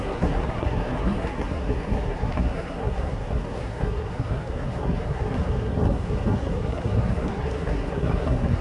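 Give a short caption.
Onewheel electric board rolling along a paved trail, with heavy wind rumble on the microphone and a faint steady whine underneath.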